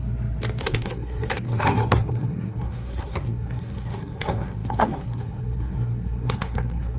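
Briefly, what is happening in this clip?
Hands handling plastic food containers and packaging while frozen diced vegetables are tipped from a plastic bag into a plastic tub.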